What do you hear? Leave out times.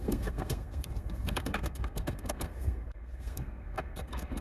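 Plastic clicks and taps from a Kia New Morning's center fascia trim panel being pressed into its clips and its dashboard switches being pushed: irregular clicks throughout, over a low steady rumble.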